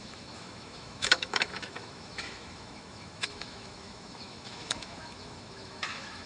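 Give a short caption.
A small folding knife scraping and clicking on a thin twig as it is whittled, in short irregular strokes with a few sharper clicks, over a faint steady high drone of insects.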